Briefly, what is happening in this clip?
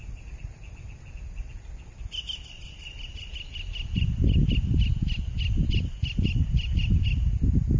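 A high chirp from a small animal, repeated evenly.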